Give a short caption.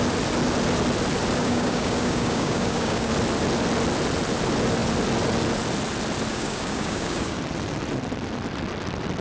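Onboard sound of an E-flite PT-17 Stearman radio-control model's electric motor and propeller in flight: a steady hum with wind rushing over the airframe.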